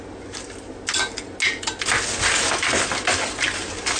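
A utensil stirring crispy fried onions into a mushroom-soup-and-milk mixture in a mixing bowl, scraping and clicking against the bowl. It starts with scattered clicks about a second in and becomes continuous scraping from about two seconds.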